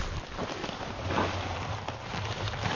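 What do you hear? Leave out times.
Dry concrete mix pouring from a paper bag into a post hole, a steady gritty rush of sand and gravel spilling onto the soil.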